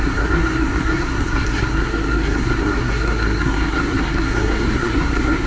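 Motorcycle engine running steadily while riding along a gravel road at about 20 mph.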